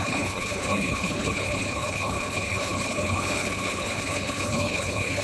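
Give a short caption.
A steady mechanical hum with several constant tones, like a motor or fan running.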